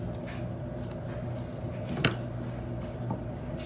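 A wooden ruler and a craft knife handled on a plastic cutting mat: a few light taps and one sharper click about two seconds in, over a steady low hum.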